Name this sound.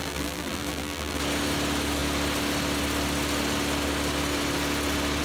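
wood chipper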